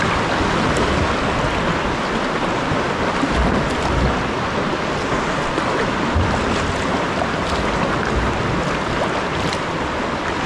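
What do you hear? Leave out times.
Sea waves washing against rocks at the foot of sea cliffs: a steady rush of water with a few small splashes, heard from a kayak on the water, with some wind buffeting the microphone.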